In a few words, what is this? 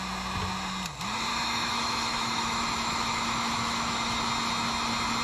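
heat gun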